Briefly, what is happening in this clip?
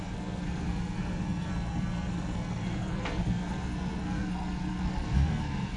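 Jeep Wrangler YJ engine running at a low idle and revving up in several surges as it crawls onto a crushed car.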